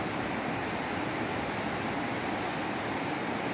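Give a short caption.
Muddy tidal water rushing through an open bay of a sluice gate, a loud, steady churning rush of whitewater. The water pours through because a damaged gate leaf cannot close against the rising tide.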